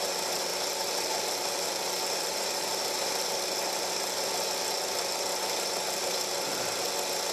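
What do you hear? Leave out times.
Film projector running: a steady mechanical whir with a constant hum and hiss, unchanging throughout.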